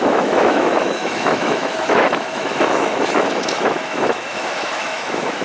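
English Electric Balloon double-deck tram passing close and pulling away along street track, its wheels clacking irregularly over the rails. The clacks die out about four and a half seconds in, leaving a fading rumble as it recedes.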